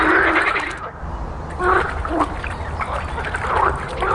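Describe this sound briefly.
A chorus of water frogs croaking, their paired white vocal sacs inflated at the sides of the head.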